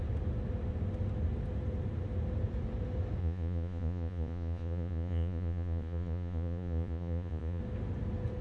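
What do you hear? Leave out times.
Airbus A319-132 cabin noise from a window seat over the wing: its IAE V2500 turbofan engines and the slipstream running steadily during the climb, a constant low rumble with a steady hum laid over it.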